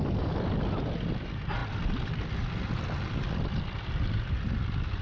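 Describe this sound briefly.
Wind buffeting an open microphone on a small boat: a steady, rough rumble.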